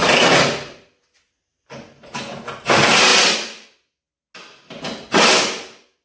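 A cordless impact driver with a socket runs in three bursts of about a second each, driving the seat-spring bolts down into the mower's fender.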